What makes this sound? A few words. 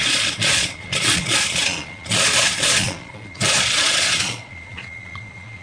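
sewing machine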